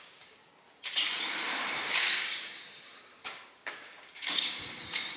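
Collapsible metal scissor gate being slid along its track: metal rattling and scraping in two long pushes, with sharp clanks in between.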